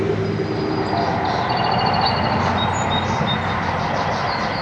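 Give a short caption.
Outdoor ambience: a motor vehicle rising and fading as it passes, with small birds chirping faintly.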